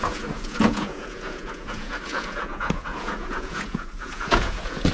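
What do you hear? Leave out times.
A dog panting, with a few scuffing footsteps on the rocky floor.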